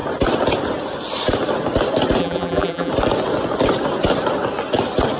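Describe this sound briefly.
Fireworks bursting overhead.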